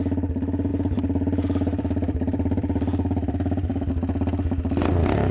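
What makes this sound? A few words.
minibike engine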